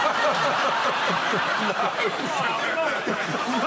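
Audience laughing, many voices at once, loud and sustained.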